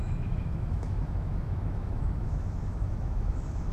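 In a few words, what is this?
bird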